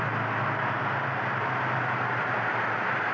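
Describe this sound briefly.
Motorcycle riding through city traffic.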